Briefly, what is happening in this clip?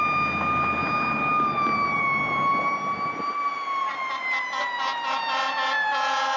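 Fire truck siren on a 2013 Pierce Velocity aerial ladder truck wailing as it approaches and passes, its pitch rising and falling in slow, long sweeps.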